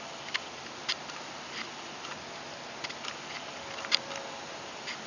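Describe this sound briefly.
Steady hiss of wet weather falling at a snowy rail platform, with about ten sharp ticks at irregular intervals as drops or pellets strike hard surfaces.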